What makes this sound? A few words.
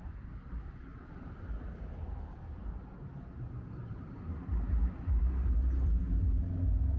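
traffic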